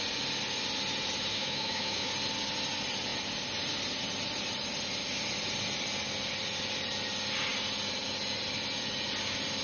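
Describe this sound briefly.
Meltblown nonwoven fabric production line running: a steady hiss with a low machine hum underneath.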